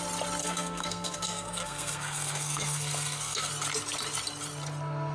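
Thick barbecue sauce bubbling and popping as it simmers in a stainless steel saucepan, with a spoon stirring and clinking against the pan at first. Under it runs the steady hum of an induction hob, dropping slightly in pitch about one and a half seconds in.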